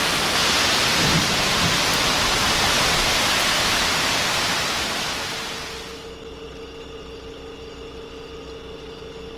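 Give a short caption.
Heavy rain and strong thunderstorm downburst wind thrashing the trees make a loud, steady rush of noise.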